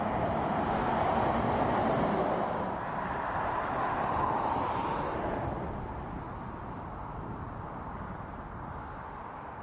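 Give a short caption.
Road traffic passing on a dual carriageway, heavy lorries and cars going by one after another.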